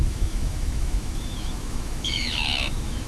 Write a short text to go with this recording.
This is the evening quiet outside the böd, as documented by the little on board microphones on the EDIROL R-09. The situation was very nice, some terns circling above, the heavy wooden doors of the böd gently thudding when stirred by the wind, some tiny insects browsing the rotting seaweed strewn around the bay, the sound of my steps receding into the long, pebbly curve of the beach, and distant baas from sheep and cries from geese occasionally entering into the mix. I loved the peace at Whiteness.